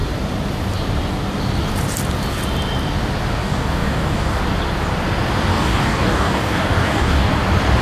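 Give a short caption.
Steady outdoor background noise with a low rumble: distant road traffic in a city courtyard.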